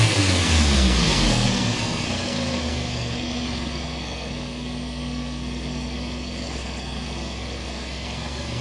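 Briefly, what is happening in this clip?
2000 Toyota Previa's 2.4-litre four-cylinder engine idling steadily.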